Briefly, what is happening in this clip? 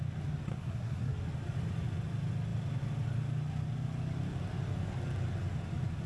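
Kawasaki side-by-side UTV engine running steadily at modest revs, rising and falling a little in pitch.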